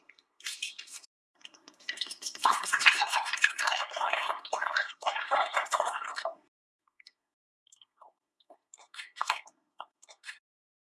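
A brief rustle of pandan leaves being handled, then liquid poured in a steady stream into a saucepan of coconut milk for several seconds. Near the end, a few soft plops and light spoon scrapes as diced pumpkin goes into the pot.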